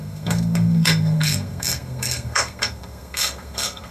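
Hand socket ratchet clicking as it backs out the quarter-inch Allen bolts holding down the intake manifold: a string of separate sharp clicks, about two or three a second.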